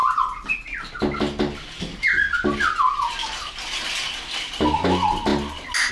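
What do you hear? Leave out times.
Sparse free-improvised wind playing: short, chirping, whistle-like high notes that jump and slide about, scattered with sharp clicks.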